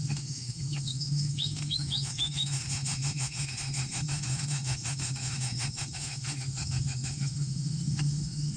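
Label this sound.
insects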